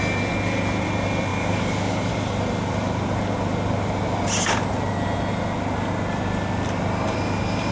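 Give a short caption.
Dynam Grand Cruiser RC model plane's twin electric motors and propellers whining steadily in flight, the thin tones wavering slightly in pitch as it passes, over a low steady hum.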